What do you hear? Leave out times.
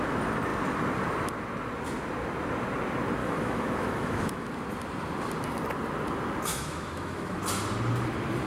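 Road traffic on a city street: a steady rush of tyres and engines as vehicles pass, swelling and easing, with a few short high hisses.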